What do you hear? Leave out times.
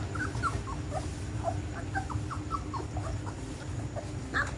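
Young puppies squeaking and whimpering in short, high, often falling cries as they jostle to nurse from their mother.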